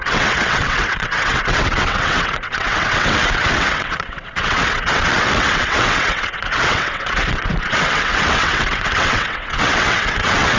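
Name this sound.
waterfall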